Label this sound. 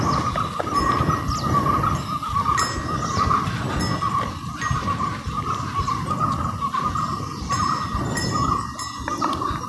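cowbell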